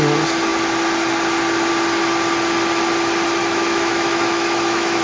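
Pool pump motor running steadily: a constant hum with a fainter, higher whine over an even rush of noise.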